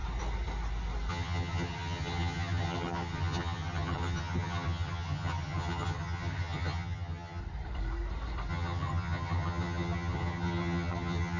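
Komatsu crawler bulldozer's diesel engine running under load as the blade pushes soil and rock. It dips a little about halfway through, then builds again.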